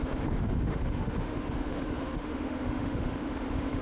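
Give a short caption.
BMW R1200RT motorcycle's boxer-twin engine running at a steady pace, heard on board while riding a rough dirt track, with the rumble and buffeting of the bumpy ride and wind underneath.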